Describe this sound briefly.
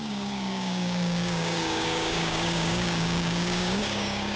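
Turbocharged diesel pulling truck running hard under load down the track.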